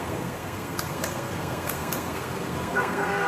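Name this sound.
vehicle horn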